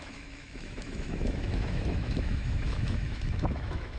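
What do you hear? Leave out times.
Mountain bike being ridden along a dirt trail: tyres rolling with the frame and parts rattling and knocking over bumps, and wind buffeting the microphone.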